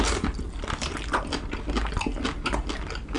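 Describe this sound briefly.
Close-miked biting and chewing of chocolate-coated Snickers ice cream bars: dense, irregular crackles from the mouth.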